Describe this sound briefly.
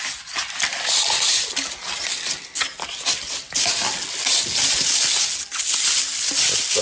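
Bubble wrap and plastic packaging crinkling, with cardboard box flaps rustling, as a headlight is unwrapped by hand: irregular crackles and rustles.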